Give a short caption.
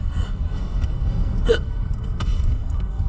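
Low, steady rumble of a car's engine and tyres heard from inside the cabin as it drives.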